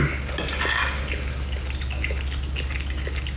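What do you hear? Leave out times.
A metal fork clinking and scraping on a plate of chili and rice.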